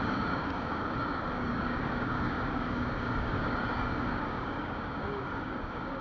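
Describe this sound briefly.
Wind rushing over the microphone and a motorcycle running at highway speed, around 120 km/h, the noise easing a little as the bike slows.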